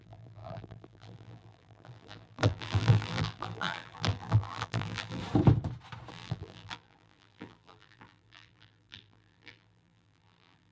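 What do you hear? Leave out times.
Handling noise on a plastic snake rack: irregular knocks, taps and rubbing close to the microphone.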